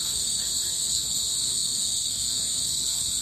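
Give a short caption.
Steady evening chorus of insects, a continuous high trilling in two pitch bands.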